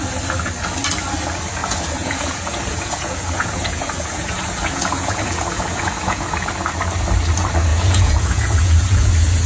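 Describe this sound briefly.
Hot oil sizzling and bubbling around rice-flour adai patties deep-frying in a pan, a steady crackle with a low rumble underneath.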